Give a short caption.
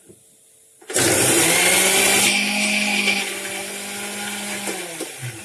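Electric mixer grinder (mixie) with a steel jar running in a short burst to mix salt into ground chutney. A few light clinks and knocks come first.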